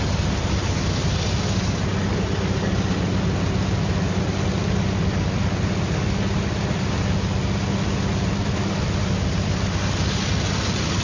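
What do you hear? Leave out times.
1961 McCormick Deering 101 Bean Special combine running steadily while harvesting soybeans.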